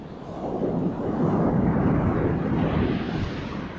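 Ocean surf: a wave swells and breaks, loudest about two seconds in, then turns to a higher hiss as the foam washes up the sand near the end.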